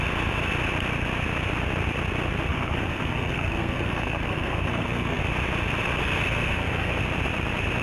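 Whitewater rapids rushing steadily, with a single short click about half a second in.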